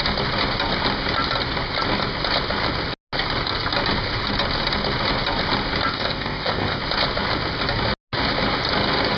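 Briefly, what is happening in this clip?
Steady patter of rain with fine crackly drips.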